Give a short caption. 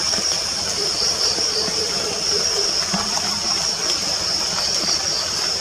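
A steady, high-pitched chorus of insects trilling without a break, its sound finely pulsing.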